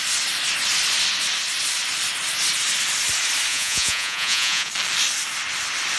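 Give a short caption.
Oxy-fuel torch flame hissing steadily as it heats a rusted bolt on a disc mower gearbox cover to free it.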